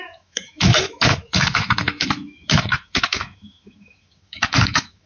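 Typing on a computer keyboard: quick runs of keystrokes, broken by a pause of about a second just past the middle.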